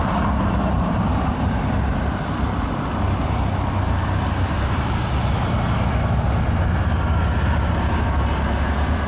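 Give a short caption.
Boeing 737-800's CFM56 jet engines at taxi power, heard from afar as a steady rumble.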